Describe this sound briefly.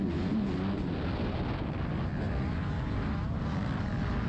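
Motocross bike engine at race pace, heard from on board.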